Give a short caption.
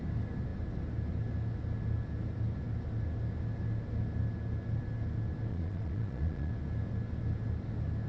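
Scania K230UB bus heard from inside the cabin: its engine runs steadily, with a thin constant high whine over the rumble.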